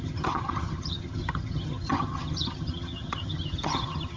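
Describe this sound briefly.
Tennis rally on a clay court.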